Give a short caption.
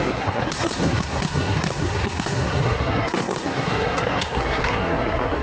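Aerial fireworks shells bursting overhead one after another, each sharp bang trailing off over a continuous loud rumble.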